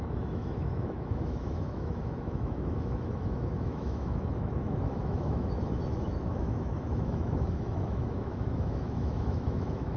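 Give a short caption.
Steady low rumble of a tour boat under way on calm water.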